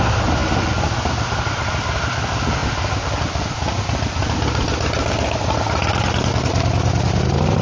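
Motor vehicle engine running with a low steady hum, growing louder with a rising pitch over the last few seconds, then dropping off sharply at the end.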